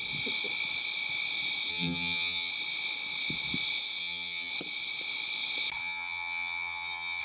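Dusk chorus of bush insects: a steady, high-pitched shrill drone in two pitches. About five and a half seconds in, the highest part drops away and a lower, steady drone joins.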